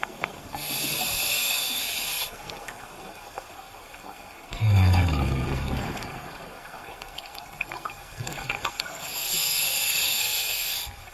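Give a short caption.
Scuba breathing through a regulator underwater.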